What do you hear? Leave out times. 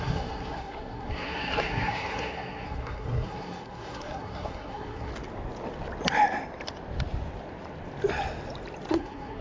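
River water running over shallows, with irregular splashes and sloshing from a landing net and a netted brown trout being handled in the water.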